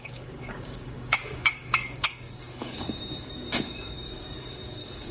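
Sharp ringing metallic knocks of a metal tool striking cast-iron cylinder sleeve castings: four quick strikes about a third of a second apart, then two more spaced out.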